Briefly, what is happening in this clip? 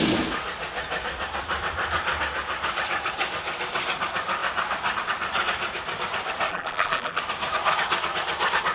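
A train running in the distance across a rail yard.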